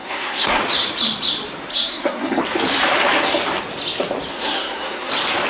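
Licorice-root sherbet being scooped and poured back from a height into a metal basin, splashing into the foam; this repeated pouring is how the sherbet is aerated and brewed. A sharp knock comes under a second in, and short high chirps follow.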